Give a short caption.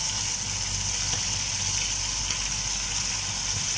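Marinated chicken wings shallow-frying in oil in a pan, a steady sizzle as they cook toward golden brown.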